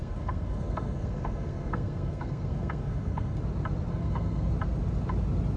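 Steady low rumble of a Kenworth T680 semi truck cruising on the highway, heard from inside the cab, with a light tick repeating about twice a second.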